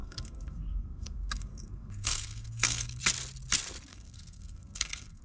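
Knife blade cutting and shaving a thin wooden stick: a series of short, sharp scraping strokes, the loudest bunched together in the middle, with lighter ones before and after.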